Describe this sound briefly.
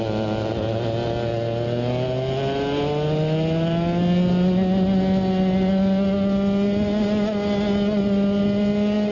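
Racing kart engine heard from on board, running at high revs.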